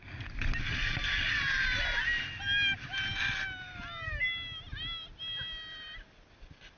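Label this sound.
skis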